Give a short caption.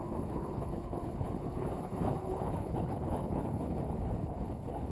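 Wind buffeting a bicycle-mounted microphone while riding, with bicycle tyres rolling on a gravel trail, a steady rushing noise.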